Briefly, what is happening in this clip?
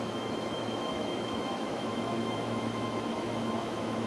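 Keihan 13000-series electric train approaching the platform over a steady station hiss.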